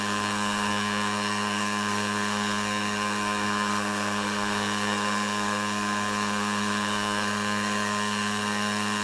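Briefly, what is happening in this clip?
Jawa Babetta moped's 50 cc two-stroke single-cylinder engine running with no exhaust fitted: a loud, steady, unmuffled buzz at cruising speed.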